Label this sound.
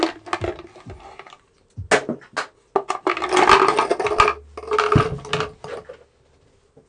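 pens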